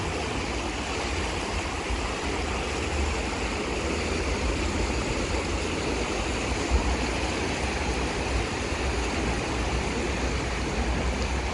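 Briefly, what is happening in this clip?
Rushing water of an artificial whitewater slalom channel pouring through its concrete banks and plastic slalom blocks, a steady rush.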